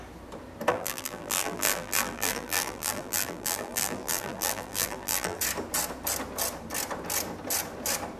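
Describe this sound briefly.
3/8-inch ratchet with a 14 mm socket on an extension clicking as it backs out an engine mount bracket bolt.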